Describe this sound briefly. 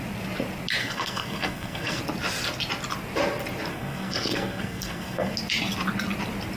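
A person eating spoonfuls of shrimp and vegetable soup: quiet chewing with scattered short mouth clicks and smacks.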